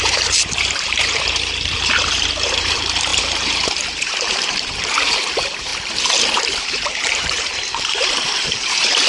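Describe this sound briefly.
Water splashing and swishing irregularly around legs wading through knee-deep river water.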